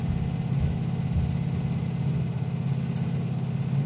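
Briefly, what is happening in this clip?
Steady low hum of a running fan motor, with a faint even hiss.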